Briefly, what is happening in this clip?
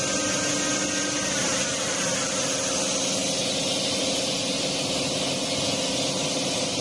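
Automatic PVC pipe threading machine running and cutting a plastic pipe: a steady mechanical hum with a high hiss.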